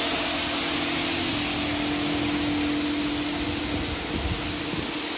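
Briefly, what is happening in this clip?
NCS/Ryko Radius touch-free car wash spraying high-pressure water jets from its overhead gantry arm onto a foam-covered car.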